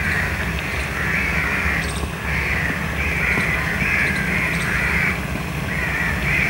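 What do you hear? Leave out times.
Pakoras sizzling as they deep-fry in oil in an iron karahi, with crows cawing over it in a dense, continuous chatter.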